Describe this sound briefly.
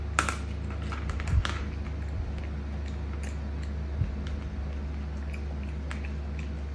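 A macaque eating from a plastic plate.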